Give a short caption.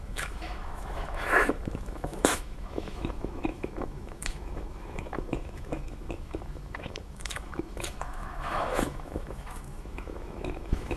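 Close-up chewing and biting of a soft matcha crepe layer cake: irregular mouth clicks and smacks, with a few louder bites spaced through.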